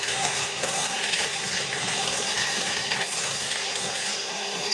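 Electric hand mixer running, its beaters whipping chilled cream in a glass bowl, the cream partway to stiff. The sound is steady and cuts off suddenly near the end.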